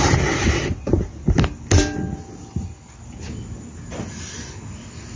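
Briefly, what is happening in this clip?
Intermittent clanks and knocks of tools and metal body parts being handled while the seat and rear fenders of a Cub Cadet 126 garden tractor are unbolted.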